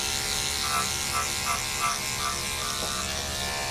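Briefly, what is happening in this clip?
Electric dog clippers fitted with a 7F finishing blade, running with a steady hum as they shear a standard poodle's coat.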